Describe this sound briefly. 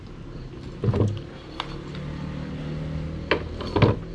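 Metal tongs clicking and mango slices dropping into a clear jar: a scattered series of light knocks and clinks, about ten over the stretch, with a faint low hum behind.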